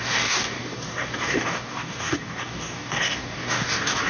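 Short scratching and rustling noises from a two-week-old puppy being handled and shifting in a metal bowl on a kitchen scale, the loudest about half a second in.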